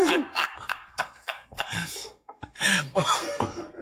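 Men chuckling and laughing in short breathy bursts, with a couple of brief voiced sounds.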